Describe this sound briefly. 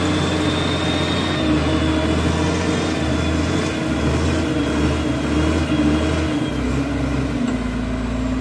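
Foton wheel loader's diesel engine running under load, its note rising and falling as the machine drives and works the bucket.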